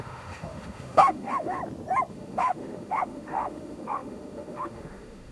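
A dog barking, about nine short barks in a row over roughly four seconds, starting about a second in.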